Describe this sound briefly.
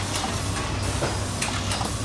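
Bobst SPO 1600 autoplaten die-cutter for corrugated board running in production: a steady low hum under a constant hiss, with frequent short mechanical clacks.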